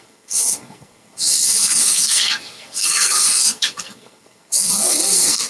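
Black marker drawn across a canvas: a short stroke, then three longer scratchy strokes of about a second each, faint.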